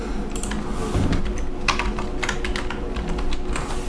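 Computer keyboard being typed on: short, irregular runs of key clicks.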